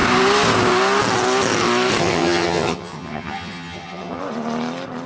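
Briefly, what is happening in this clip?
Drift cars sliding sideways under full wheelspin: engines revving hard with the pitch wavering as the throttle is worked, over the steady screech of spinning tyres.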